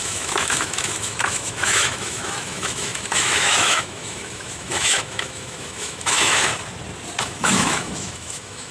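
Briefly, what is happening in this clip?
Dry red dirt lumps crumbling and crunching in bare hands.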